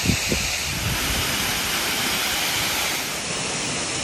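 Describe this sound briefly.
Steady rushing of running water from a rain-swollen creek and waterfall.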